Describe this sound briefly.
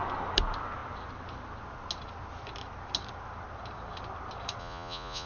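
Plastic wiring connectors clicking and ticking as they are handled and plugged together.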